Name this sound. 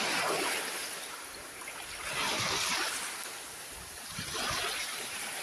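sea waves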